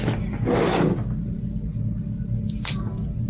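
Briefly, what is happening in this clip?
Hands handling craft supplies on a desk.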